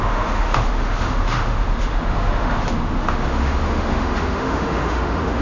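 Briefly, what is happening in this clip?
A van driving at low speed: a steady low engine and road rumble, with occasional light clicks.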